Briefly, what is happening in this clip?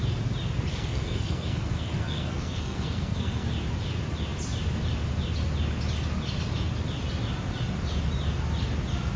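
Outdoor ambience.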